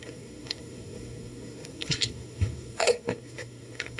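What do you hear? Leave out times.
A soda can handled in the hands: a few light clicks and taps.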